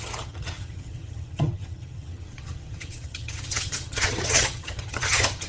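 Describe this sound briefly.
Foil wrappers of hockey card packs crinkling and tearing as the packs are ripped open and the cards are handled, in irregular rustling bursts.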